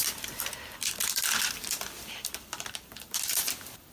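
Light clicks, taps and paper rustles from handling stamping supplies on a cutting mat: a card set down and a clear acrylic stamp block picked up. The taps come in small clusters, with a cluster about a second in and the sharpest tap near the end.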